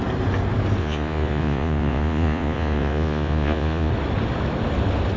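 Steady wind rumble on the microphone at a windy shoreline, with a faint steady hum beneath it and a few faint ticks.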